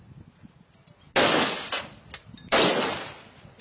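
Two rifle shots a little over a second apart, each a sharp crack that trails off in an echo.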